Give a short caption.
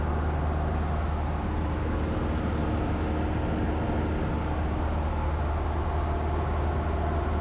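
Cabin drone of a Cessna Skyhawk single-engine propeller plane in flight: a steady, deep engine and propeller hum that holds even throughout.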